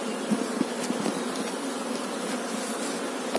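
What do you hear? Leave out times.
Steady hum of a honeybee colony in an opened hive, with a few sharp knocks from the wooden frames being pried and lifted.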